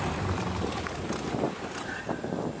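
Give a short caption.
Royal Enfield single-cylinder motorcycle engine running while riding, under a steady rushing noise.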